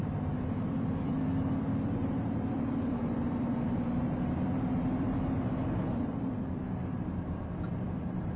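Vehicle engine running steadily: a loud low drone with a steady hum, the hum dropping slightly in pitch about six seconds in.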